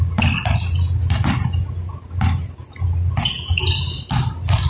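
Basketball bouncing on the court, a thud roughly once a second, with a few short high squeaks in between.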